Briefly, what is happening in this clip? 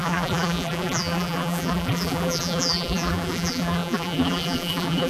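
Small birds chirping, many short high chirps that sweep downward, scattered irregularly.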